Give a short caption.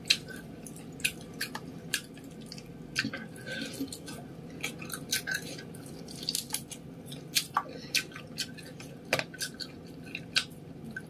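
Close-miked eating sounds: biting and chewing battered fried chicken, with many sharp crunches and wet mouth clicks at an uneven pace.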